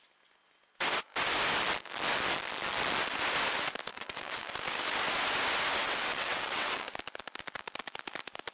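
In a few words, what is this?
radio static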